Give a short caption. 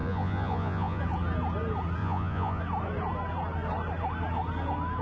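Emergency sirens sounding together.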